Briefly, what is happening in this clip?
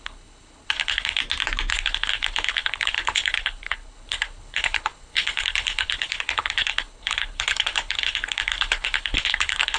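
Fast typing on a top-mount Orion v2.5 mechanical keyboard with lubed Opblack switches, an aluminum plate and GMK keycaps: a dense run of keystroke clacks broken by several brief pauses.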